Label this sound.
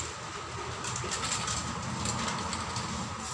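spray paint can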